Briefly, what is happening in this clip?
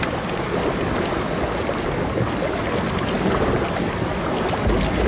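Broken river ice drifting in the spring breakup: a steady rush of moving water and ice, with many small crackles and knocks as floes grind together.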